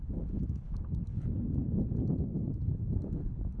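A fishing reel ticking rapidly as a big catfish is fought on a hard-bent rod, over a steady low rumble.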